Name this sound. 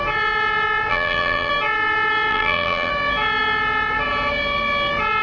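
ambulance siren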